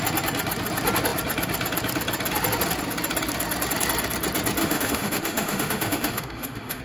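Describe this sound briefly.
Quilting machine stitching steadily at speed, its needle running in a fast even rhythm.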